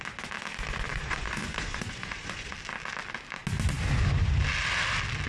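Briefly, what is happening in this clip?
Aerial fireworks shells bursting one after another, with deep booms and crackling.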